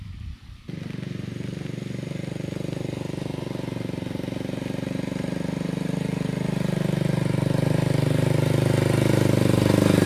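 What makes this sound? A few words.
motorbike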